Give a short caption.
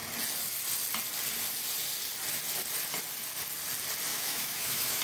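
Spiced tomato and garlic tempering in ghee sizzling in a metal kadhai while a spoon stirs and scrapes through it, with a few light clicks of the spoon on the pan.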